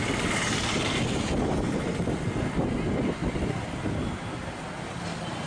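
Steady low rumbling background noise of a busy outdoor street-food market, with a brief hiss from about half a second in, lasting about a second.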